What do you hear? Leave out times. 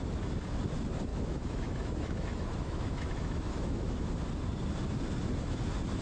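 Steady rumble of a car driving on the road: tyre and wind noise, with wind buffeting the microphone.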